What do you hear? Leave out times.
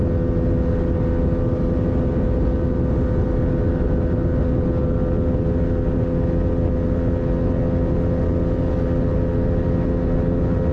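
Motorcycle engine running at a steady cruising speed, its hum holding one pitch, under heavy wind rush on the microphone.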